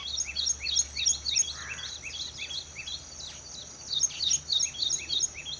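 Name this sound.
weaver bird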